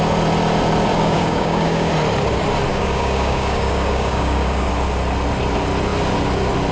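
Bajaj Avenger motorcycle running along the road: a steady low engine drone over a rushing haze of wind and road noise. The engine note shifts about two and a half seconds in.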